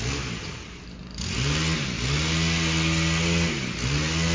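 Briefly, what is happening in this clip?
Chainsaw engine running at high revs while cutting branches.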